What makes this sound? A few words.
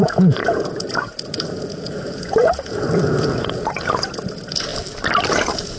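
water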